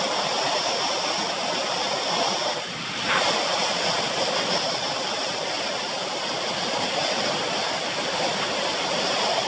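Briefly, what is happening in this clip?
Steady rush of wind over the microphone of a handlebar-mounted camera on a road bike riding fast on a paved road, with tyre noise beneath.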